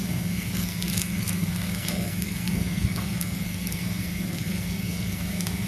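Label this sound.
frying food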